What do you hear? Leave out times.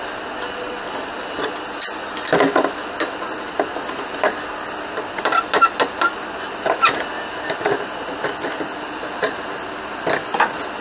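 Heavy steel chain handled and shifted by hand on a wooden board.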